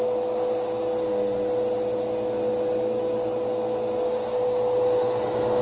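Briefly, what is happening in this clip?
Upright vacuum cleaner running with a steady whine.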